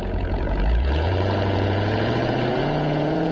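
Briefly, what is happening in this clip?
Dodge Charger Hellcat's supercharged 6.2-litre Hemi V8 through a Corsa Xtreme exhaust, heard at the tailpipe while driving.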